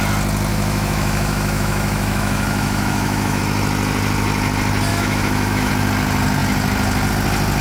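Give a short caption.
Freshly overhauled Tata 709 four-cylinder diesel engine of a 40 kVA generator set running steadily at a constant speed.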